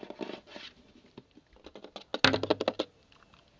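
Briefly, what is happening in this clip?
Close-up ASMR clicks and taps right at the microphone: a dense cluster of quick clicks.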